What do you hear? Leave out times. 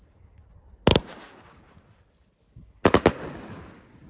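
Red Lantern Tropical Tiki Bar 500-gram 16-shot fireworks cake firing.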